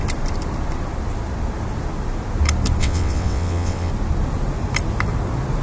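Common blackbird's beak clicking against a ceramic bowl as it picks up mealworms: a few sharp clicks in small clusters, over a low background rumble.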